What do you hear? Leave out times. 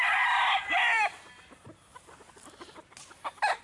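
Gamefowl roosters crowing.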